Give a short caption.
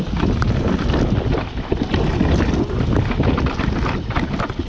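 Mountain bike ridden fast down a rough dirt trail: wind buffeting the camera microphone over the tyres rolling on dirt and stones, with frequent rattles and knocks from the bike over bumps.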